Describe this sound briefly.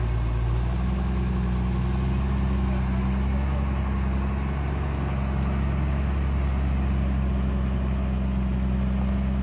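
Diesel engine of a Hino FM truck tractor running steadily while it pulls a loaded trailer slowly.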